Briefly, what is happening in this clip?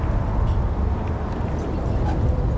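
Steady low rumble of urban traffic noise, with a few short high chirps scattered through it.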